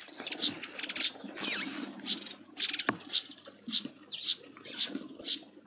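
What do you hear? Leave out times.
Many small birds chattering and chirping together.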